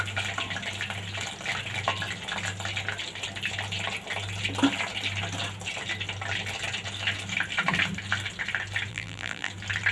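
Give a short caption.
Chicken lollipops deep-frying in a kadai of hot oil on their first fry: a dense, steady sizzling crackle.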